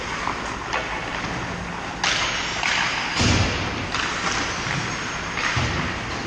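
Ice hockey play in a large indoor rink: several sharp knocks of sticks and puck, a couple of them deeper thuds against the boards, over the hall's steady background noise.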